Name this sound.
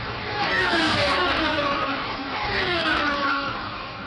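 race car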